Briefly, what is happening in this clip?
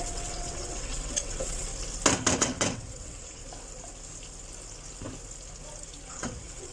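Chicken pieces sizzling gently in butter and oil in a pan as yogurt is spooned in.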